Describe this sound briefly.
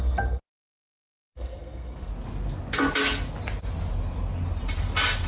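Steel parts of a homemade tap wrench clinking, clicking and scraping against a steel table as they are picked up and fitted together, in irregular light knocks.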